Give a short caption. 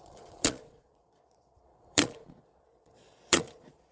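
Corded electric staple gun firing staples through wire screen into a wooden frame.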